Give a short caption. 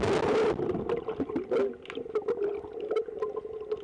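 Underwater sound at a boat's hull.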